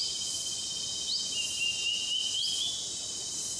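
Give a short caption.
Evening wildlife chorus.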